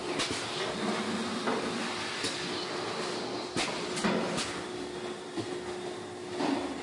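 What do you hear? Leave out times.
Industrial plastics-processing machinery running.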